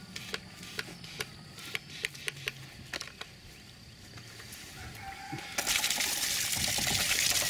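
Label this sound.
garden hose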